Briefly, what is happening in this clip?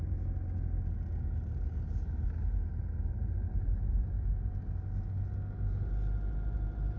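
A 4x4's engine and tyres heard from inside the cabin while driving slowly on a sealed road: a steady low rumble, with a few short hisses here and there.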